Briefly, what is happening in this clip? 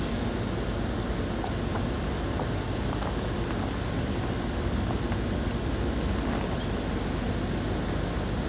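Steady hum and hiss from an Amtrak bilevel passenger train standing at the platform with its engine running.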